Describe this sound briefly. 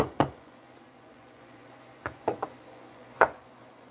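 Small ball-peen hammer tapping on a socket used as a driver, seating a small part into a Marvel Schebler carburetor body.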